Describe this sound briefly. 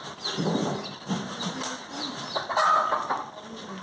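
Chicks peeping in quick, short, falling chirps with chickens clucking now and then, and a few sharp knocks of a wooden spoon against the pot being stirred.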